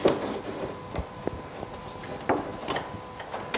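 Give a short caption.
A few light clicks and knocks with faint rubbing as a rubber vent hose is drawn by a wire through a tight chase under a UTV's skid plate.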